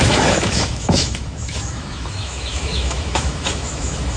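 Garden ambience: a rustle with one sharp knock about a second in, then faint, short bird chirps.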